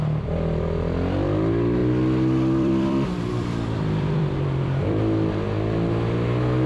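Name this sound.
motorcycle engine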